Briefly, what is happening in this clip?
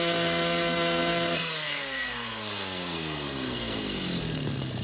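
Mitsubishi T200 two-stroke brushcutter engine, fitted with a 430 carburetor, revved by hand on a test run.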